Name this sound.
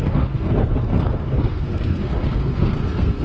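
wind noise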